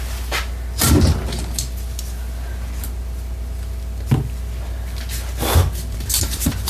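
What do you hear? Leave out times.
Irregular metallic clicks, clinks and knocks as valve springs, retainers and collets are taken off a classic Mini 1275 cylinder head with a valve spring compressor, and parts are set down on the bench. There are a dozen or so sharp clicks with gaps between them, over a faint steady low hum.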